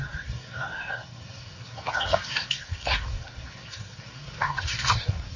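Pond water splashing and dripping as water lily stems are pulled up and gathered by someone wading in shallow water: a few short splashes and drips spread through, over a low steady rumble.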